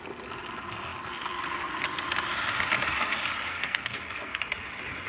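Model of the Norfolk and Western 611 steam locomotive running along its track, a steady rolling noise from wheels and motor with frequent sharp clicks. It grows louder and is loudest about two and a half seconds in.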